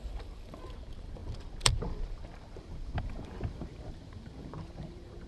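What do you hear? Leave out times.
Water slapping against a boat hull with a low wind rumble, broken by a few sharp clicks.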